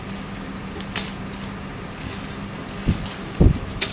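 Clear plastic wrapping around a laptop crinkling as it is handled and lifted, with a couple of dull thumps about three seconds in, over a steady low hum.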